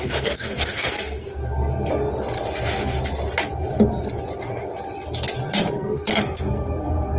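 Knife cutting cauliflower into florets: a quick run of small clicks and snaps, then a few sharper single clicks.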